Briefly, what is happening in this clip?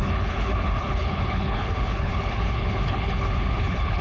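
Norfolk Southern freight train approaching.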